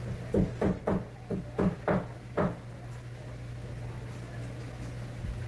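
About seven sharp knocks on a wooden cutting board in quick succession, typical of a knife or fish striking the board during filleting, over a steady low hum.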